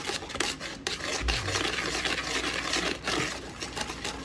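A whisk stirring dry flour and sugar in a plastic mixing bowl: a quick, continuous run of scratchy scraping strokes as the dry ingredients are blended.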